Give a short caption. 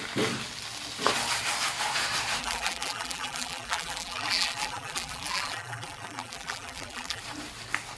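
Wooden spatula stirring and tossing chicken and bell pepper stir fry in a non-stick wok over sizzling.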